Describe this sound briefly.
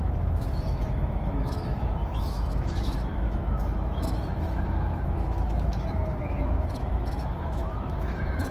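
Outdoor ambience: a steady low rumble of wind on the microphone, with a distant siren slowly wailing up and down and scattered bird chirps.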